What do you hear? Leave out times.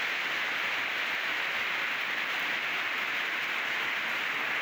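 Heavy rain falling in a downpour, a dense steady hiss, with water pouring off a roof edge.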